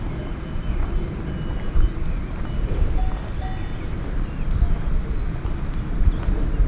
Cow at Plan des Bos, vanoise, French Alps.
Les vaches au Plan des Bos, dans la Vanoise.
Pralognan-la-Vanoise, France